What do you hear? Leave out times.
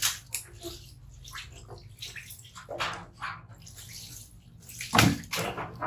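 Water scooped and poured from a plastic bowl, splashing over a wet baby monkey and onto a tiled floor in several irregular pours.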